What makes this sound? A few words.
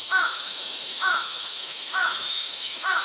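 crow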